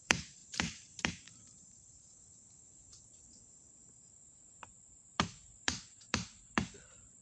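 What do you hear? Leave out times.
A knife being batoned into a small tree trunk with a wooden stick.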